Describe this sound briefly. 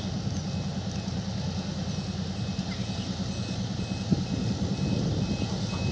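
Tata Hitachi EX210LC excavator's diesel engine running steadily as the machine works.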